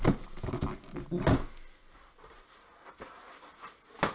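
Hard plastic gun case being shut: a run of knocks and thumps as the lid comes down, the loudest about one and a half seconds in, then a couple of lighter clicks near the end.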